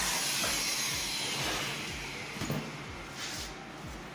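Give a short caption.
Handheld electric blower running, blowing dust out of an open desktop computer case.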